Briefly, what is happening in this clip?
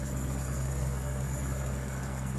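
Snow-clearing motor grader's diesel engine running steadily as the machine drives past and moves off, with a steady high-pitched whine above the engine.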